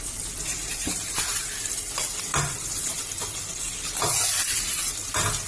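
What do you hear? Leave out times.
A spatula stirring and scraping potato masala in a cooking pan, in two spells of quick strokes, over a faint sizzle of frying.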